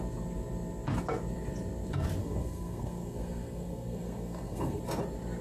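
Sharp clicks and knocks of a plastic serving spoon against a glass baking dish while food is scooped out: three close together between about one and two and a half seconds in, two fainter ones near the end, over a faint steady hum.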